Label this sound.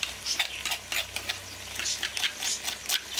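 molcajete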